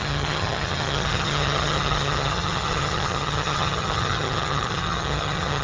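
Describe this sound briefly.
Kubota M6040SU tractor's four-cylinder diesel engine running under heavy load as the tractor churns through deep mud, its pitch rising and falling repeatedly.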